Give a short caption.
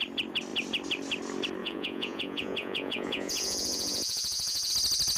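Recorded songs of a cililin and a kapas tembak bird taking turns in a loop.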